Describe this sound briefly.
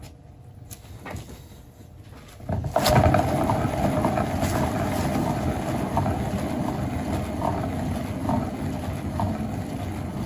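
Spinner turntable under a paint-covered round board, a steady rolling rumble that slowly fades as it coasts down.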